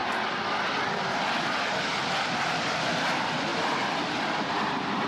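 Jet engines of four F/A-18 Hornets flying past in tight diamond formation: a loud, steady roar.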